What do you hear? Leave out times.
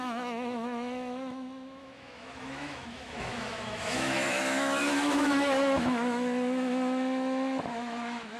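Peugeot 306 Maxi Kit Car's naturally aspirated four-cylinder rally engine revving hard at high revs. Its pitch drops sharply and climbs again several times as the car goes through its gears and corners.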